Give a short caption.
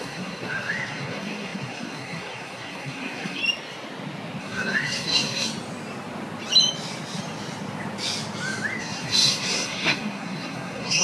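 Birds calling: scattered short high chirps and small rising notes.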